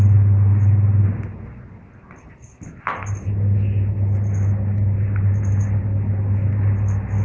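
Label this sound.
hum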